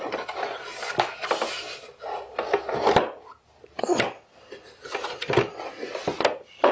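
Handling noise from a push mower's front wheel and axle being worked by hand: an irregular run of knocks, clatter and scraping, with a few sharper knocks.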